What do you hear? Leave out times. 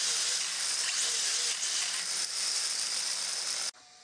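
Tamiya TT-01 RC car's electric motor and shaft-driven four-wheel-drive drivetrain running at speed with the wheels spinning in the air, a steady, high whirring.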